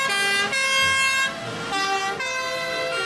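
Two-tone sirens of several fire engines on emergency runs, each stepping between a high and a low pitch about every half second, the sirens overlapping out of step with one another.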